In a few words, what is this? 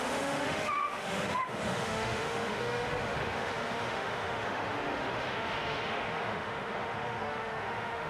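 race car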